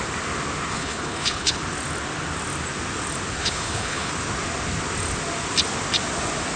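European stonechat giving its hard, clicking 'tak' alarm calls: about six short, sharp clicks a second or two apart, twice in quick pairs, over a faint steady hiss.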